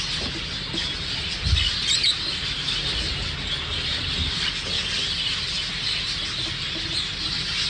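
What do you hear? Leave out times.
Many budgerigars chattering and chirping together in a continuous, dense warble, with a few sharper, louder sounds standing out now and then.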